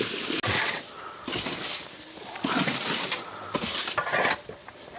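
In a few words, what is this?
shovel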